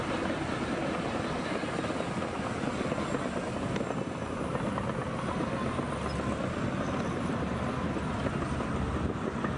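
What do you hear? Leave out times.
Shantui DH17C2 crawler bulldozer at work pushing dirt: its diesel engine running steadily under load, with the clatter of its steel tracks.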